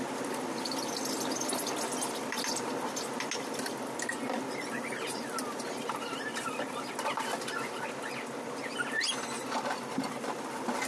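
Small clicks, taps and scratchy squeaks of heat-transfer vinyl being weeded off its carrier sheet with a pointed weeding tool, scattered irregularly over a steady low background hum.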